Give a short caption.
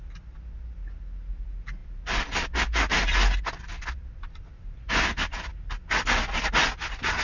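Hands rummaging through loose Lego pieces in a clear plastic storage tub, a dense clattering rattle of small plastic bricks being stirred.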